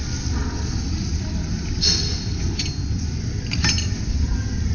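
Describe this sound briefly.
Blood orange lemonade pouring from a drink dispenser's push-down tap into a cup of crushed ice.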